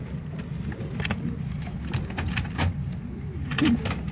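Domestic pigeons cooing low, with a louder coo near the end, over a steady low rumble and scattered light clicks.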